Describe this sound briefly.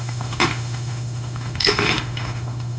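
Eating sounds at a table: a faint steady hum.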